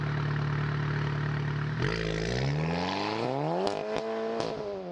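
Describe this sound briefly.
Tuned VW Golf GTI Clubsport's turbocharged 2.0-litre four-cylinder.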